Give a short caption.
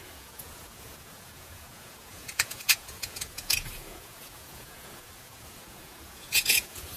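Whittling knife taking small slicing cuts in butternut wood.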